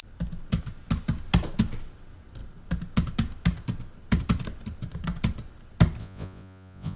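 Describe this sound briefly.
Spells of steady hiss that start and stop abruptly, alternating with two stretches of rapid, irregular light clicking.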